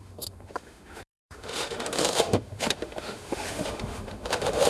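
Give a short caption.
Quick metallic clicks and small knocks from a hand tool working on the fuse and terminal block. After a short break, a steadier rustling and scraping as twisted speaker cables are pulled and handled around plastic trim.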